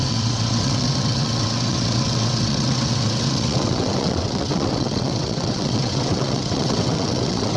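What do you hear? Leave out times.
Motorcycle engine of a tricycle (motorcycle with sidecar) running on the road, heard from inside the sidecar.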